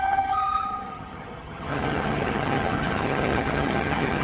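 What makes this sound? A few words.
train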